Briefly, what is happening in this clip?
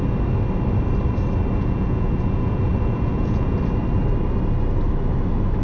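Airbus A330-300 cabin noise in flight on approach: a steady loud rush of airflow and engine hum.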